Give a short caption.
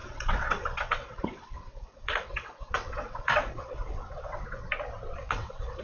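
Computer keyboard typing.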